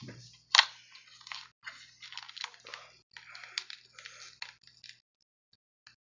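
Slime being squeezed and poked by hand, giving a dense run of crackling, popping clicks that stops about five seconds in, leaving only a few faint ticks.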